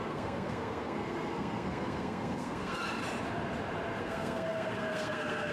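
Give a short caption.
E353 series electric limited-express train running alongside the platform.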